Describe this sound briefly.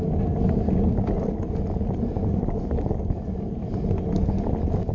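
Steady rumble of a mountain bike rolling fast over a dirt singletrack, with wind on the bike-mounted camera's microphone and scattered small clicks and rattles from the bike.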